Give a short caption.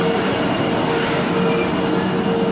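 JR East 651-series electric limited-express train running in along the platform and braking to a stop.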